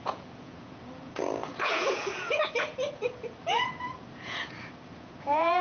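A baby blowing a raspberry against a woman's bare forearm: a loud, fart-like spluttering noise starting about one and a half seconds in and lasting about a second. Bursts of laughter follow, the last one near the end.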